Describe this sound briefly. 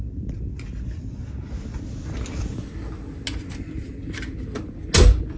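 Sleeper-train cabin door's lever handle and latch.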